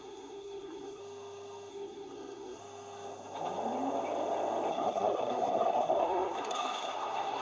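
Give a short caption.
Sound-fitted 00 gauge Class 52 'Western' diesel locomotive model's DCC sound decoder playing engine sound from a small loudspeaker: a low steady hum.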